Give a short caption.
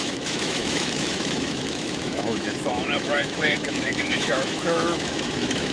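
Rain hitting the windshield and roof, heard from inside a car driving on wet road, with the windshield wipers sweeping and a steady rush of tyre and engine noise.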